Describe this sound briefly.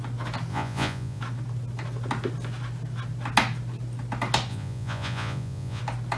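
Cable plugs being fitted into the rear ports of an Amiga computer. The plastic connectors and cables give scattered clicks and light knocks.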